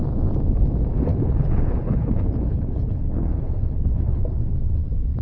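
Steady deep rumble of an erupting volcanic crater venting a glowing gas plume, with many faint crackles and pops scattered through it.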